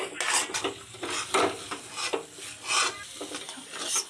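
A spatula scraping and stirring thick, dough-like mango milk cake mixture around a kadhai, in uneven strokes about every half second to a second. The mixture is being cooked down until it comes away from the sides of the pan, ready for setting.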